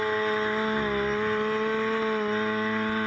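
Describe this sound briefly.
Gas-powered ventilation saw cutting a vent hole in a burning building's roof.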